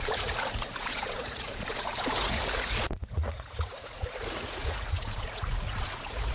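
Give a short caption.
Feet wading and splashing through a shallow, flowing creek, with the water running throughout and scattered low thuds of steps.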